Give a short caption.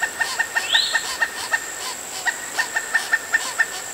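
Pileated woodpeckers calling.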